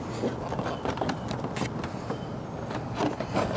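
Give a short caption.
Scattered clicks and taps of a plastic motorcycle windscreen and its screws being handled and fitted.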